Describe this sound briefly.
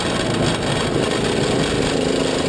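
Stoxkart engine racing at high revs, heard from inside the cockpit. Its pitch climbs steadily.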